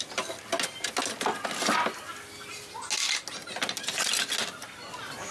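Scrap timber offcuts and thin wooden slats knocking and clattering against each other as they are picked through by hand in a wooden crate: scattered, irregular wooden clacks.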